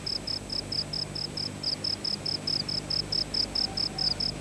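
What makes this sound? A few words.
cricket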